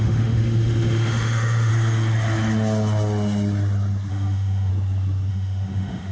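de Havilland Canada DHC-6 Twin Otter's two turboprop engines and propellers at takeoff power as the plane races close past on its takeoff roll and lifts off. A steady low propeller drone runs under engine tones that slide down in pitch about three to four seconds in as it goes by.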